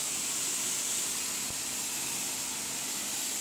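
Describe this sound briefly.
Steady loud hiss of a self-serve car wash's high-pressure spray wand.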